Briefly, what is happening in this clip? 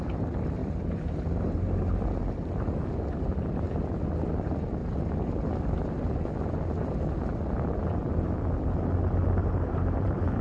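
Steady wind buffeting the microphone over a low rumble and water rush from the moving boat that carries the camera.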